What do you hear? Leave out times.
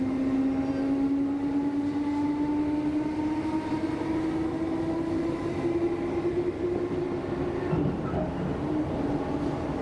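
Class 317 electric multiple unit heard from inside the carriage while moving.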